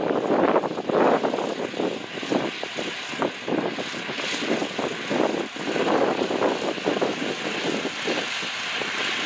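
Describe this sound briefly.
Kirovets K-700 tractor's YaMZ-238 V8 diesel working under load while pulling a cultivator.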